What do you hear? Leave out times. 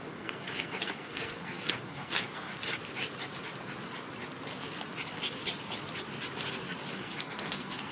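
Soft, irregular footsteps and rustling on grass from a walker and a small dog trotting alongside, with a faint steady high-pitched hiss underneath.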